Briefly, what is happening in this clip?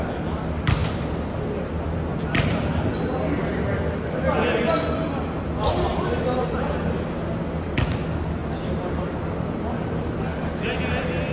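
A volleyball being hit and bouncing in a reverberant gymnasium.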